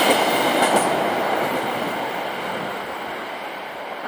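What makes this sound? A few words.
passenger train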